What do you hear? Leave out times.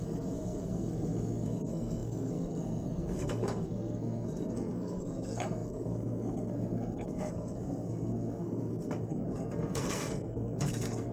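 Filled snack pastries deep-frying in oil: a steady low bubbling rumble with a hum, and a few light taps of a utensil.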